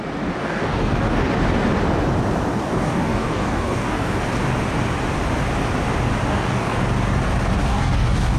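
Steady rushing of a fast, rocky mountain river, with wind buffeting the microphone, heaviest shortly before the end. The sound cuts off suddenly near the end.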